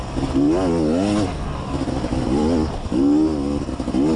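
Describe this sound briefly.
2015 Beta 250RR two-stroke dirt bike engine under load, the revs rising and falling in short bursts of throttle.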